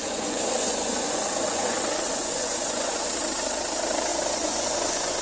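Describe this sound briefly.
Police helicopter's turbine and rotor noise as it flies in low and comes down to land, growing steadily fainter as it moves away to the far side of the field.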